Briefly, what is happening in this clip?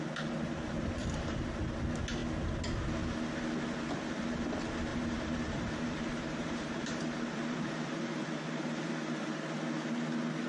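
A steady mechanical hum runs throughout, with a few sharp clicks scattered through it from hand tools working on the suspension subframe bolts.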